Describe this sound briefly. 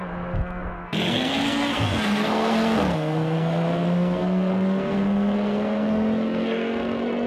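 Audi TT RS's turbocharged five-cylinder engine through the Audi performance exhaust, accelerating hard through the gears: the note climbs, drops at each upshift and climbs again. Several hard runs follow one after another, the first starting from a standstill with the pitch sweeping up from low.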